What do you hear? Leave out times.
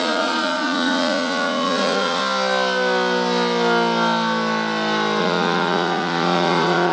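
Federal Model 5 civil defense siren, driven by a 5 hp single-phase motor, being growled.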